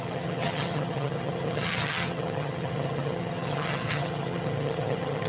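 A steady low kitchen-appliance hum, with a few light clicks and a short scraping rustle about one and a half seconds in, as a foil pizza pan is slid and lifted off a wire oven rack.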